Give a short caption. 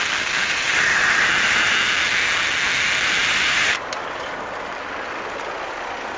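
Silage bale wrapper running, its stretch film pulled through the prestretch rollers onto the turning bale.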